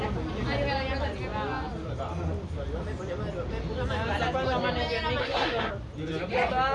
Cra., Medellín, Antioquia, Colombia - Quiosco Mandarinas UDEM
sep. 9.45 a. m. Mandarinas
Fecha: 9 de septiembre de 2021
Hora: 9:45
Coordenadas:
Dirección: Universidad de Medellín. Mandarinas facultad de comunicación.
Descripción: Sonido ambiente de Mandarinas de la facultades de comunicación en cambio de clases.
Sonido tónico: Personas Hablando durante la fila en el quiosco de Mandarinas
Señal sonora: Personas que de fondo que aveces suben el tóno, pajaros muy de fondo
Técnica: Micrófono celular estéreo
Tiempo: 3 minutos
Integrantes:
Juan José González
Isabel Mendoza Van-Arcken
Stiven López Villa
Manuela Chaverra
Región Andina, Colombia, 9 September 2021, ~10:00